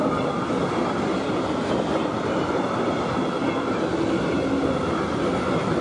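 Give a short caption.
A long coal train of hopper wagons, hauled by two DB Schenker class 189 electric locomotives, passes close by. Its wheels keep up a steady rumble on the rails, with faint high ringing tones.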